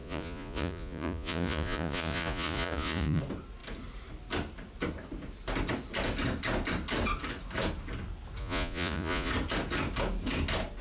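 A door handle being turned and rattled again and again from the other side by someone trying to get in, with irregular clusters of sharp clicks and latch rattles.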